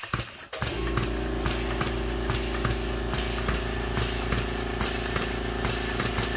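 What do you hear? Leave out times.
Air-driven Tesla (Hibar) 2BR-FC20 dosing pump cycling on a dispensing test.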